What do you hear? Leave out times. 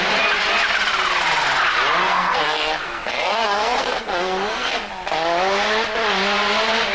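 Lancia Delta Group A rally cars' turbocharged four-cylinder engines at full throttle. First one car accelerates with the engine note climbing steadily.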